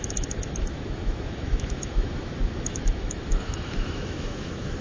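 Spinning fishing reel clicking in short rapid runs while a large fish is on the line. Under it, a steady rush of fast water with low thumps of wind buffeting the microphone.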